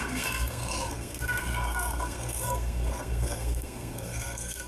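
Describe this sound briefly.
Metal spoon stirring sugar and water in a small nonstick saucepan, scraping and clinking irregularly against the pan's bottom and sides.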